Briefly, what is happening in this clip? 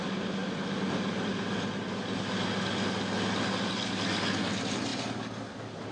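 A heritage diesel locomotive approaches and passes.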